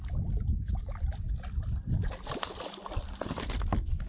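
Water splashing and sloshing with irregular low thumps, and a few sharp clicks near the end.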